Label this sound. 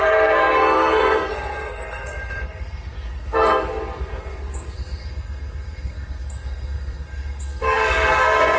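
train horn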